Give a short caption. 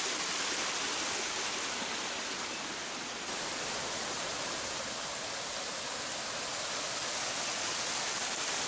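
Mountain stream rushing over rocks.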